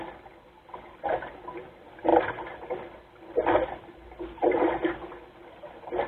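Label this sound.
water splashing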